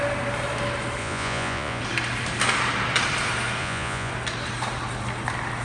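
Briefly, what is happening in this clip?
Ice hockey play in an arena: skate blades scraping the ice and sharp clacks of sticks on the puck, heard several times, over a steady low hum.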